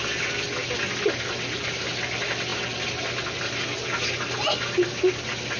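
Steady low hum with faint background hiss, broken by a few short sounds: one about a second in and three close together near the end.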